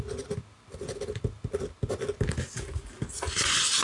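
Pen writing a word on a sheet of paper in quick, scratchy strokes. A louder rush of noise comes near the end.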